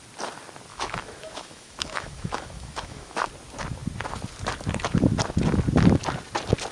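Footsteps walking along a dry forest trail, crunching on pine needles and fallen leaves at an uneven pace of roughly two steps a second. About two thirds of the way in, a louder low rumbling joins the steps for a second or so.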